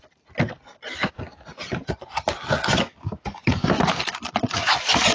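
Cardboard 2020 Donruss Optic trading-card box being opened and its foil card packs handled: a run of irregular crinkles, scrapes and rustles, loudest about four seconds in.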